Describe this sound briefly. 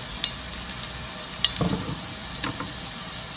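Chopped onion and garlic sizzling in hot oil in a wok as they are sautéed.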